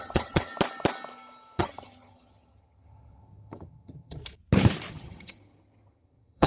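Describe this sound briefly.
Smith & Wesson M&P 2.0 Subcompact pistol firing several quick strings of shots at steel targets. Hits on the steel plates ring on afterwards with a clear ding at a few steady pitches.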